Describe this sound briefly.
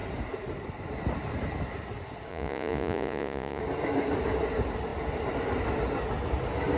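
Amtrak Acela Express electric high-speed train passing close alongside at speed.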